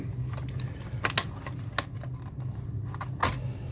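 Plastic casing of a Toshiba Portege R930 laptop being pried apart: a handful of sharp clicks as the clips let go, the strongest about a second and a quarter in and near the end, over a low steady hum.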